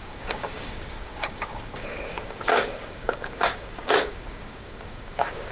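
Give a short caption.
Light clicks and knocks of hard plastic toy cars and track pieces being handled.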